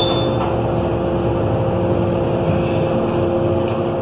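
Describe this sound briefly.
Elevator car descending, with a steady motor hum holding two steady tones.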